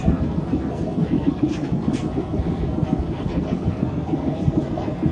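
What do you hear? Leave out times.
Locomotive running slowly along the track: a steady rumble with scattered clicks and knocks from the wheels and running gear.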